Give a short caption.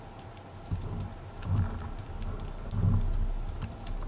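Underwater reef ambience: a constant irregular crackle of sharp little clicks.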